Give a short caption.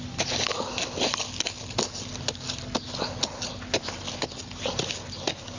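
Small metal-bladed hand hoe chopping into and scraping through dry, crumbly soil in a quick run of short strikes, loosening the earth for planting.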